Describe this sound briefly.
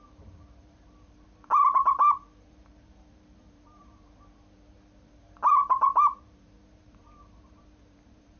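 Zebra dove (perkutut) cooing.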